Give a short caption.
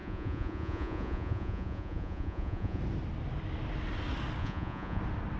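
A car driving through city traffic.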